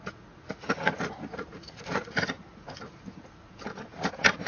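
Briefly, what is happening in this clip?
Small cutters snipping through the wires and lacing of a cable harness, giving sharp irregular clicks over the rustle of wire bundles being pulled and handled.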